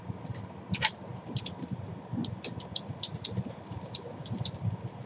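Scattered light clicks and taps, irregular and a few per second, over a low steady hum.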